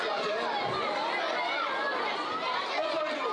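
A crowd of many children and adults chattering, with many voices overlapping and no single voice standing out.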